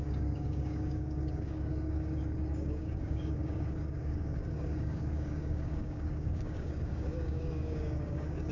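Natural-gas city bus heard from inside the cabin while driving: a steady low engine and road rumble with a steady hum that cuts off near the end.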